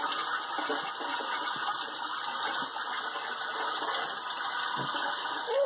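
Kitchen sink faucet spraying steadily into a sink full of bathwater, with light splashes from a baby's hands. A voice is heard briefly near the end.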